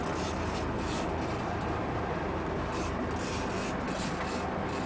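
Fishing boat's engine running under way, with water rushing past the hull and hissing splashes coming in irregular bursts.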